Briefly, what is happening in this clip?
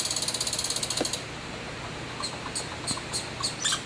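American red squirrel giving its rattle call, the territorial chatter.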